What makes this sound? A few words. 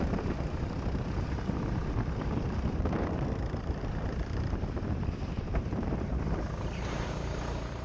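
go-kart engine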